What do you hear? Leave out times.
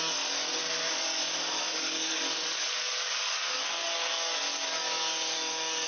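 Angle grinder spinning up and grinding down weld beads on a steel sheet-metal patch panel.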